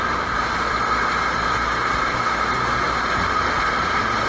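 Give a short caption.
Shallow mountain river rushing over boulders and stones, a steady rushing of water that begins abruptly a moment in.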